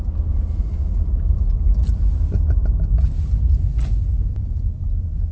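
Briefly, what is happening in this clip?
Steady low rumble of a car on the move, heard from inside the cabin, with a few faint light clicks.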